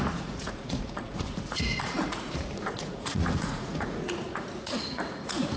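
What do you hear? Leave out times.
Table tennis rallies: the plastic ball clicking sharply off the rackets and the table in quick exchanges of hits, with a few brief high squeaks from the players' shoes on the court floor.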